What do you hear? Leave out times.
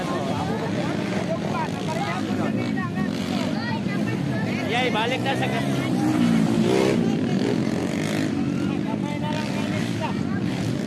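Motocross dirt bike engines revving as the bikes race past, the pitch rising and falling with throttle and gear changes.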